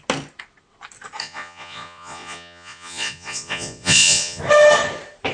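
Scattered light clicks and taps, then two short, loud pitched calls about three and a half and four and a half seconds in, the second the loudest sound here.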